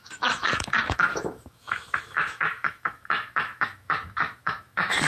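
Laptop keys being tapped one at a time in slow, hunt-and-peck typing: short sharp clicks, uneven at first, then settling to about four a second.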